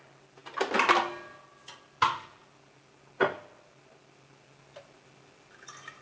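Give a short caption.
Kitchenware being handled: a series of sharp knocks and clatters as dishes, a mug and a coffee-maker carafe are picked up and set down on the counter.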